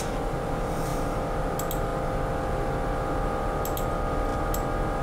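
Computer mouse clicking: a single click, a quick pair about one and a half seconds in, another pair about three and a half seconds in, and one more click near the end, over a steady low hum.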